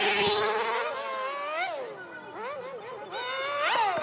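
A stunt motorcycle's engine revving up and down in repeated rising and falling sweeps, with rev peaks about two seconds in and again near the end. It opens with a loud rushing burst.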